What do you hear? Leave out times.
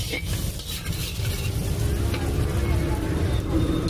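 Flat steel spatula scraping and clattering against a black iron kadhai as sabudana khichdi is stir-fried, in quick repeated strokes over a steady sizzle of the pearls in hot oil.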